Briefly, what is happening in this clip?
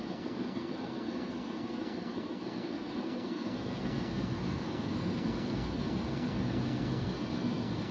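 Car interior noise while driving: a steady engine and road hum.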